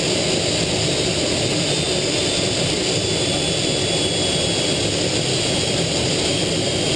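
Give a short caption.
Aero L-29 Delfín jet trainer in flight, heard from inside the cockpit: its single Motorlet M-701 turbojet and the airflow make a steady, loud roar.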